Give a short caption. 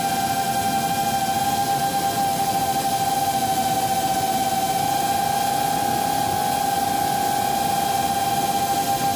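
Brushless motors and propellers of a 3-inch FPV drone in flight, a steady high whine with several overtones.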